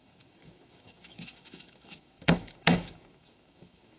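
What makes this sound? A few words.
clay slapping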